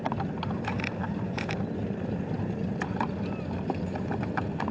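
Outdoor crowd murmur over a steady low rumble, with scattered sharp clicks.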